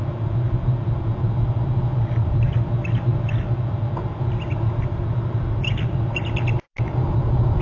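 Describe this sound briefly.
Bald eagles giving alert calls.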